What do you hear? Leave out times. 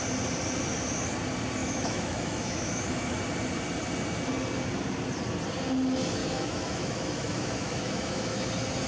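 Kobelco SK200 hydraulic excavator working, its diesel engine running steadily under load as the boom and bucket move.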